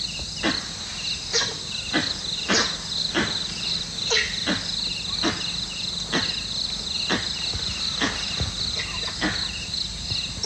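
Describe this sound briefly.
Steady high-pitched insect chirring in forest, with many short sharp clicks and snaps scattered throughout.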